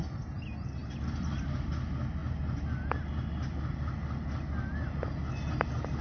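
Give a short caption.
A broad-gauge diesel-electric locomotive running with its train, a steady low rumble growing gradually louder as it approaches.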